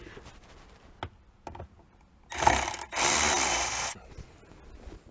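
Cordless electric ratchet running in two short bursts, about half a second then about a second, as it backs a screw out of a plastic dashboard. A few light clicks come from the socket being seated, with another click near the end.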